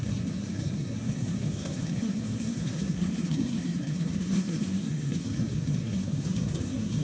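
A tractor engine runs steadily as it drives a Toro ProCore 864 core aerator over turf, pulling soil cores.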